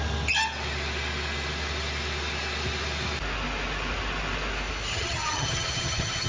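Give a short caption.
Metal lathe in a machine shop.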